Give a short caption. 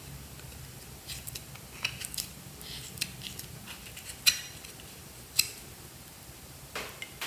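Plastic spatula scraping pressed eyeshadow out of a compact and tapping against a glass dish.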